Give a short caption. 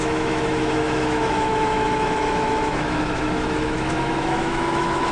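RK 74 tractor's diesel engine running steadily, heard from inside the cab while driving, its pitch shifting slightly a few times as engine speed changes.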